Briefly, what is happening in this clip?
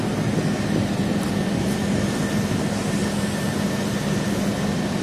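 A steady, engine-like machine hum, with a few light clicks along the way.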